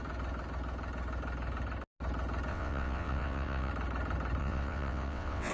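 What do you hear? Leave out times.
Engine running steadily at a knocking idle, a tractor-type engine sound.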